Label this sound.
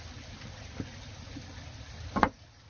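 knocking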